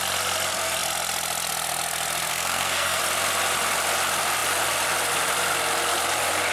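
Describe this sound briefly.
New Holland tractor's diesel engine running steadily under load while pulling a tine cultivator through the soil.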